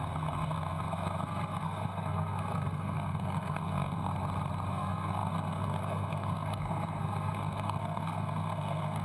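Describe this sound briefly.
Motorcycle engine running at a steady cruise with wind rushing past, heard from the riding bike itself.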